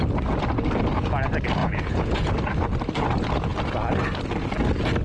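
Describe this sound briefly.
Orbea Rise mountain bike descending loose rocky trail: tyres crunching over stones and the bike rattling with many small clicks, under steady wind noise on the microphone.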